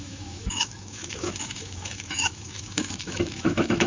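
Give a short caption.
Potato slices sizzling in oil in a metal kadai while a utensil stirs them, scraping and clinking against the pan.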